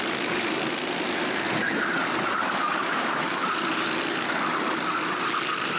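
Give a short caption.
Racing kart engines buzzing continuously as several karts run round the circuit. The pitch swells and falls away as karts pass by.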